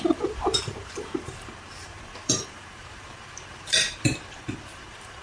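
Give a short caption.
Spoons and forks clinking and scraping against dinner plates as several people eat, in short irregular clicks.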